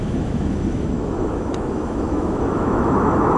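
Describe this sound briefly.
Jet noise from a formation of Saudi Hawks display-team BAE Hawk jets passing overhead.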